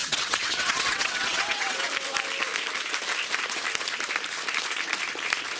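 Audience applauding, with dense, steady clapping and a brief voice calling out about a second in.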